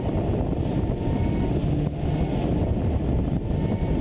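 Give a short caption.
Boat's triple outboard motors running steadily at speed, a constant engine drone with a wavering whine, mixed with rushing wind and water noise from the wake.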